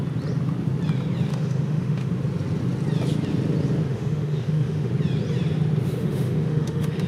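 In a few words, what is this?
vehicle engine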